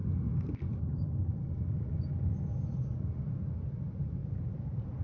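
Jet engine rumble of an Airbus A319-115 corporate jet's CFM56 turbofans climbing away after takeoff, low and steady, slowly fading as the aircraft recedes.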